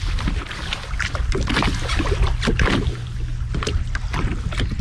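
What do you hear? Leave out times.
Jet ski on the water: irregular knocks and splashes against the hull over a steady low hum.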